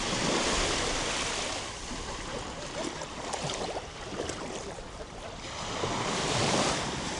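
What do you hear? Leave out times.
Small waves breaking and washing up onto a sandy beach.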